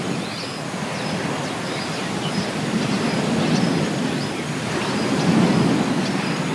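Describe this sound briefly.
Outdoor beach ambience.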